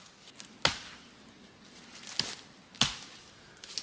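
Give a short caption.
Hatchet chopping into a pine pole.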